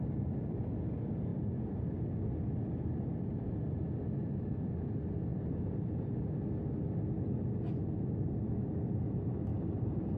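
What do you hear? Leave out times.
Steady cabin noise inside an Airbus A321 airliner on its approach: a constant low rumble of engines and airflow with a faint steady hum running through it.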